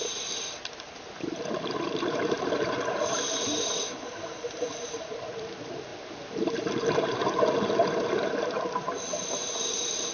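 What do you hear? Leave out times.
Scuba diver breathing through a regulator underwater: a short high hiss on each inhale.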